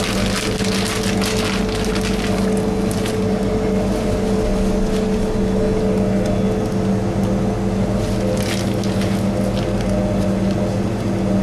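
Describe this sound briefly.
Steady machine hum of bakery kitchen equipment, a low drone with a few held tones.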